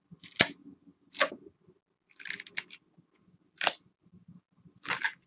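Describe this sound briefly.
3D-printed plastic parts snapping and crackling loose from a flexible removable printer build plate as it is bent by hand.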